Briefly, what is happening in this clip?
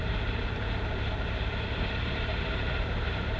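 Adventure motorcycle engine running steadily at low speed along a dirt forest track, a constant low hum under road and wind noise, with a few faint ticks.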